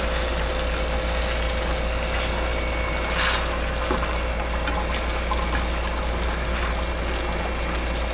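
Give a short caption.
Balsamic vinegar simmering in a skillet on a gas burner as it reduces and thickens.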